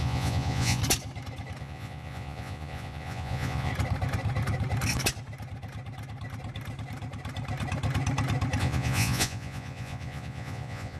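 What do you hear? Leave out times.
Antique hit-and-miss gas engine running on its governor.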